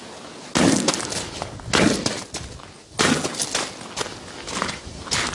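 Boots crunching on loose gravel as a person walks: after about a second of quiet, three heavy steps about a second apart, then lighter ones.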